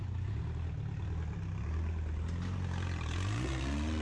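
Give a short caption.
Off-road buggy's engine working at low revs as it crawls over rocks, its pitch wandering.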